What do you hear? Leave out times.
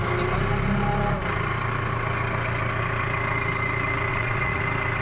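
Mahindra EarthMaster SX backhoe loader's diesel engine running steadily while the machine stands in river water.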